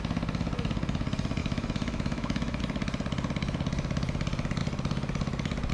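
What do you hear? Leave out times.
Small river boat's engine running steadily at an even speed.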